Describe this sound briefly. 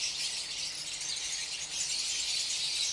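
Dense, continuous chatter and screeching of a room full of caged lovebirds, steady throughout, with a faint low hum underneath.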